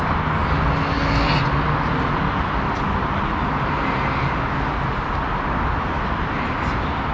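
Steady outdoor city ambience: a continuous low hum of distant traffic, with no distinct events.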